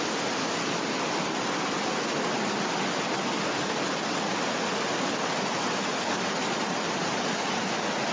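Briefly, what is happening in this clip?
Steady, unbroken rush of fast-flowing water from a waterfall and the whitewater river below it.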